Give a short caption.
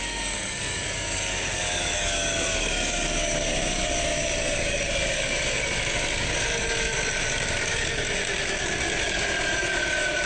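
The motor of a radio-controlled model aircraft, heard from its onboard camera: a loud, steady high-pitched whine.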